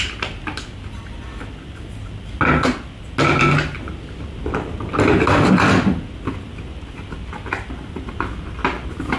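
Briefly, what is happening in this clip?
Cardboard board-game tiles and boards being handled, lifted out of a 3D-printed tray insert and set down on a wooden table: irregular clicks, taps and short bursts of clatter, with quiet gaps between.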